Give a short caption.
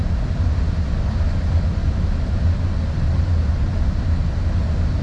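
Northstar commuter train running, heard from on board: a steady low rumble that holds level throughout.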